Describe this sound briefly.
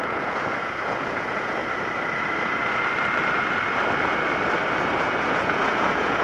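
Wind rushing over a helmet-mounted action camera's microphone while riding a Suzuki SV650S motorcycle at road speed, with a steady high whine running underneath.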